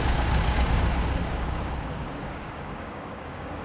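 Road traffic: a low vehicle rumble over a steady hiss, loudest in the first second and a half, then easing to a quieter, steady city-traffic background.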